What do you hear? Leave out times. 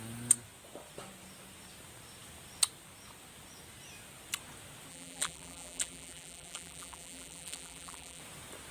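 Someone eating raw green lime: sharp, crisp crunches and mouth clicks scattered through.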